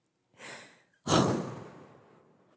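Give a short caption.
A woman breathing close into a handheld microphone.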